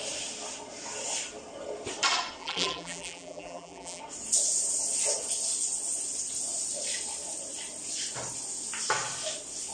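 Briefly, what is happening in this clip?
Cleaning in a tiled bathroom: scattered knocks and scrapes of cleaning tools against tile and fixtures.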